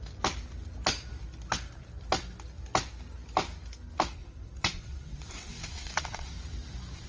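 Steady chopping with a blade: nine sharp chops, about one and a half a second, stopping about four and a half seconds in.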